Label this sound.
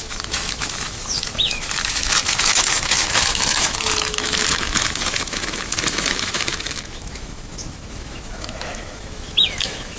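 plastic bag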